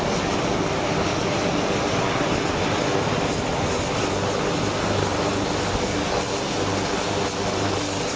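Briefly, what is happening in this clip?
Medical evacuation helicopter's turbine engines and rotor running loudly and steadily at close range as it lifts off.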